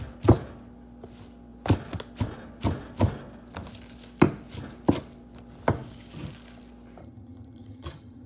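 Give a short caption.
Kitchen knife chopping fresh spinach on a wooden cutting board.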